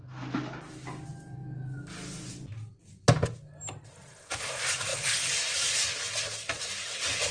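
Dry rice rustling and scraping as it is scooped into a plastic bowl, then a sharp knock as the bowl is set down in a stainless-steel sink about three seconds in. A tap then runs steadily into the bowl while the rice is washed by hand.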